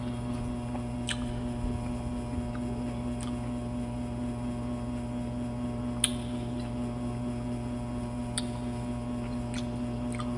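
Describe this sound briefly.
Steady electrical hum that stays at one pitch throughout. It is broken by a few faint, scattered mouth clicks and smacks from chewing pineapple.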